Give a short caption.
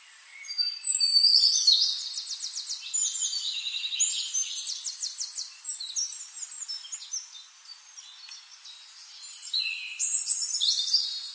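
A songbird singing: two long bouts of high-pitched, rapid trills and chirps.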